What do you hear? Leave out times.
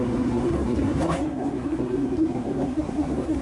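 Inside a Class 317 electric multiple unit running on the rails: a steady rumble of wheels and running gear.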